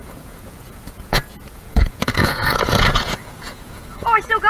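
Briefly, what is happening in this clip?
Indistinct voices.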